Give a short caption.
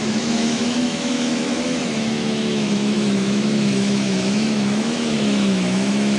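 Limited pro stock pulling tractor's turbocharged diesel engine at full power under load as it drags the weight-transfer sled, holding a high, slightly wavering pitch.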